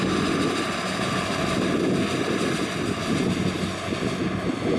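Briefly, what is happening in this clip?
Crawler rice combine harvester running steadily under load as it cuts and threshes, a continuous mechanical drone with a steady high whine over it.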